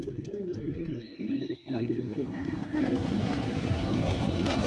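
A flock of domestic pigeons cooing, with a denser rush of many wings coming in from about two and a half seconds in as the flock lands.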